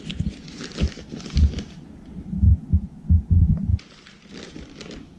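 Soft, irregular footsteps, about six dull low thumps between a half and three and a half seconds in, with faint rustling, as someone walks while carrying the camera.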